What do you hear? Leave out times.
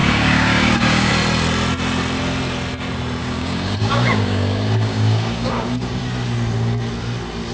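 Motorcycle engine running steadily as it rides past.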